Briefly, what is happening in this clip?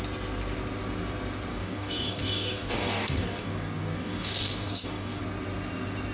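Steady hum, with a few short scratches of a cutting wire being drawn through the adhesive between a Samsung S9's cracked front glass and its display, and a couple of small clicks.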